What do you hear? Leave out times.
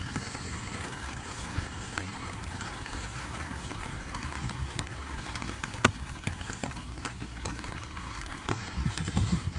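Steady rain falling on wet paved paths and grass, with irregular sharper taps and soft thumps.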